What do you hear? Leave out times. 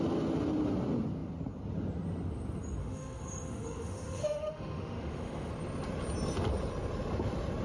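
Autocar garbage truck with a McNeilus automated side-loader body.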